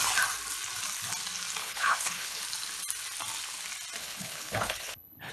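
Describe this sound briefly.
Sliced onions sizzling in a frying pan as a wooden spoon stirs them.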